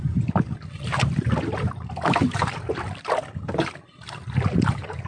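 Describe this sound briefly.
Wind gusting unevenly on the microphone and water sloshing against the hull of a small outrigger boat on choppy sea.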